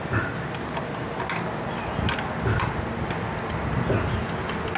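A handful of light plastic clicks and taps, spread irregularly: a USB plug pushed into a TV box's port and the plastic box handled. The sharpest clicks come right at the start and near the end.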